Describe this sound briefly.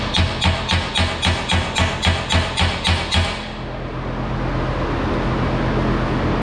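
Small hammer tapping steel plugs into the cylinder-deactivation (DOD) oil passages in the lifter valley of a GM 5.3L LT V8 block, metal on metal. A few scattered taps come first.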